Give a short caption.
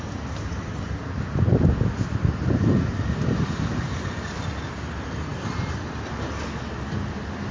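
Steady traffic noise from a multi-lane highway, tyres and engines of cars, auto-rickshaws and motorbikes.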